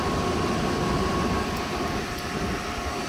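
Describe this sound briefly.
Gas furnace running.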